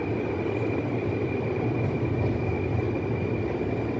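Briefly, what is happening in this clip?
Very long metro escalator (126 m) running while being ridden up.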